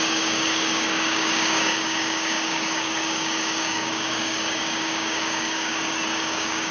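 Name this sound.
vacuum cleaner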